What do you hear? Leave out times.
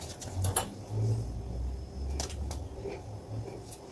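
Metal fork clinking and tapping on the work surface as its tines press the edges of a folded pastry: a handful of scattered sharp clicks.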